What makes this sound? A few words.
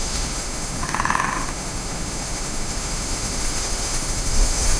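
frog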